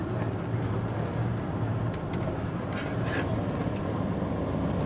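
Steady low engine and road rumble heard from inside a moving bus, with a few faint clicks.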